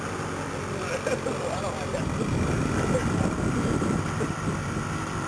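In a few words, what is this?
paramotor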